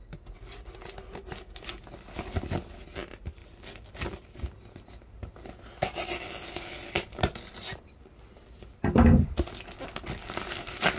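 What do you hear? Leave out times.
Corrugated-paper mailer wrapped in plastic packing tape being torn open by hand: tape ripping and paper crinkling in uneven spells with sharp snaps.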